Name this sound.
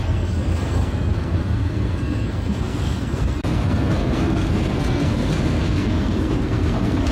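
freight train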